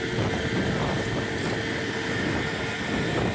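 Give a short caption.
Caterpillar PM102 cold planer running: a loud, steady engine drone with a constant mid-pitched whine over it.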